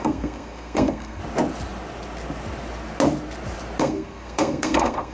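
Plastic back cover of a Samsung UN50NU7000 TV being unlatched. About six sharp clicks and snaps come at irregular intervals, most of them in the second half, as the cover's clips release from the metal wire hooks.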